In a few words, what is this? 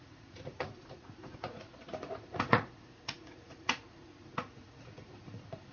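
handling noise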